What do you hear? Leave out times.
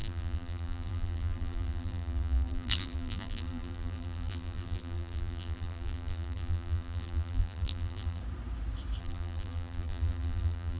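Scattered light clicks and taps from hands working with parts and tools.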